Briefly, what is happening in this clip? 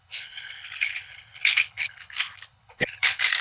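Small toy cars clicking, clattering and scraping against a hard floor and each other as they are picked up, pushed and set down, in quick irregular bursts with a few sharper clacks.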